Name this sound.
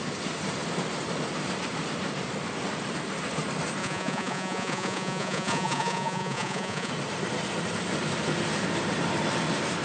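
steam train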